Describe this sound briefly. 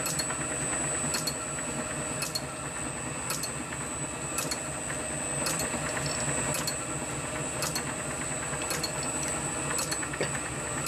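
Small metal-turning lathe running steadily.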